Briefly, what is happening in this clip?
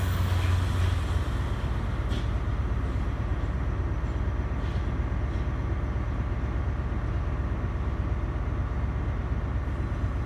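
Diesel train moving through the station, its engine giving a steady low rumble.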